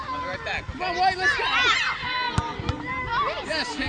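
Several children calling and shouting to each other while playing soccer, their voices overlapping, with no clear words.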